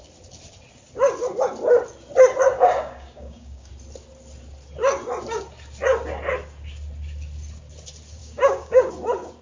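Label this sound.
dog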